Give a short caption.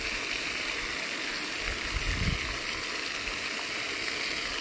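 Steady hiss of splashing water from the pond's spraying fountain.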